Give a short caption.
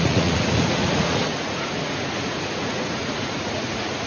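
Waterfall in heavy monsoon flow, water rushing over rock steps.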